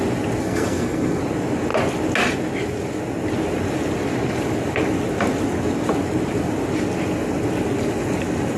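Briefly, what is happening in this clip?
Wooden spatula stirring penne and meat sauce in a metal pan, over a steady low background noise.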